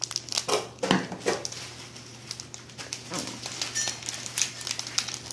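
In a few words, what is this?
foil wrapper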